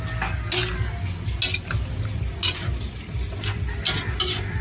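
A metal utensil stirring and tossing vegetables and meat in a large aluminium wok, scraping and clinking sharply against the pan about once a second, over a steady low hum.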